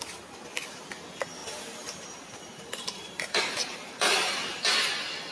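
Macaque biting and chewing a crunchy piece of food: faint scattered clicks, then a few louder crunches about three and a half to four and a half seconds in.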